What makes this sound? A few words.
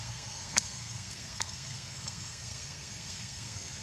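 background noise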